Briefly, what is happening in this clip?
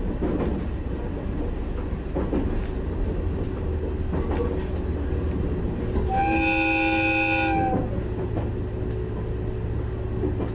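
Resort Shirakami rapid train running along the track with a steady low rumble and the wheels clicking over rail joints.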